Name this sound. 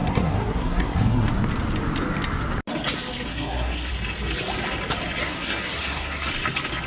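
fountain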